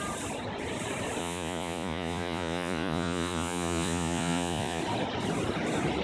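Steady, loud rushing noise with no distinct events, growing slightly louder over the last few seconds.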